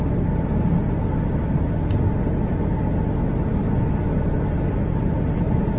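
MAN TGX truck's diesel engine running steadily while driving, with a low road rumble.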